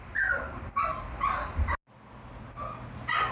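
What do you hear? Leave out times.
Small dog whining with short high yips, several falling cries in quick runs, broken by brief pauses.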